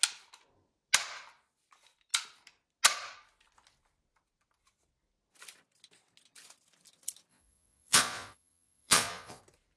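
Plastic dinosaur-head toy gun snapping sharply as it is worked, roughly one crack a second, then a few seconds of faint plastic clicking and rattling, then two more sharp snaps near the end.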